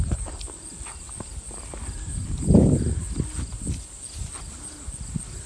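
Wagyu cow and nursing calf shuffling and grazing in pasture grass: soft, irregular rustles and knocks, with one louder low burst about halfway through.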